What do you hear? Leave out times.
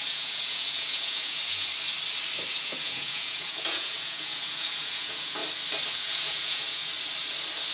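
Chopped onion and tomato sizzling in hot oil in a frying pan, with a spatula stirring and now and then clicking and scraping against the pan.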